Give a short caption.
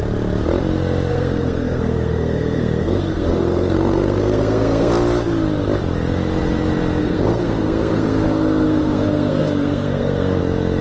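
A 160 cc motorcycle engine running under way.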